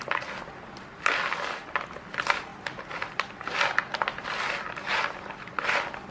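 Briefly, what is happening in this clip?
Hands mixing and squeezing a peanut-and-strands stuffing in a plastic bowl: irregular crunching and rustling strokes.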